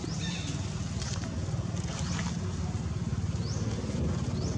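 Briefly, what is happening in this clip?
Outdoor ambience.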